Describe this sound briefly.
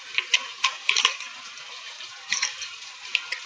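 Rain falling.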